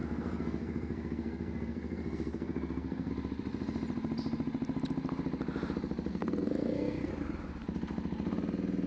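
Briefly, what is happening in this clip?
Kawasaki Ninja motorcycle engine running at low speed, a steady pulsing note.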